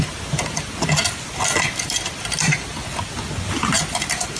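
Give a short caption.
A ferret's claws scratching and clicking at the edge of a wooden drawer as it paws and tugs at it, with the drawer knocking as it shifts. The clicks come in irregular clusters.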